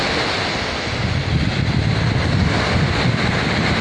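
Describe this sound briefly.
Sea waves breaking and washing up a sandy beach, a steady surf, with wind buffeting the microphone in a low rumble.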